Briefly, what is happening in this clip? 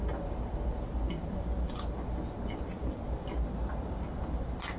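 Close-miked eating: a person chewing food.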